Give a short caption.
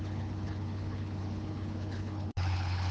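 White 2-105 tractor's six-cylinder diesel running steadily under load as it pulls a hay rake.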